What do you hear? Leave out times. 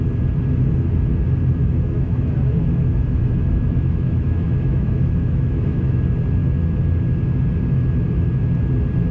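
Air Serbia airliner's engines running with a steady, unchanging drone and a thin constant whine above it.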